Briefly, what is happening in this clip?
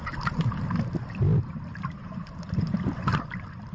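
Underwater water ambience.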